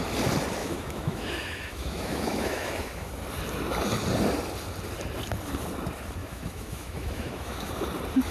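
Small waves washing in and out on a sandy shore, swelling and fading about every two seconds, with wind rumbling on the microphone. A short, sharp sound stands out about eight seconds in.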